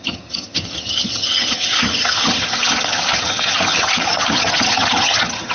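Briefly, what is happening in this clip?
Wire whisk beating egg yolks in a glass bowl, a fast, rhythmic wet scraping.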